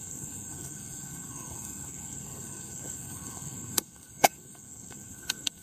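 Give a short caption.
Insects chirring in one steady high-pitched drone.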